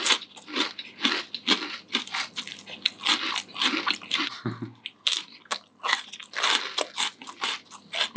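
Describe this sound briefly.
People chewing a crunchy chocolate-hazelnut cereal snack close to the microphone: a dense, irregular run of crisp crunches.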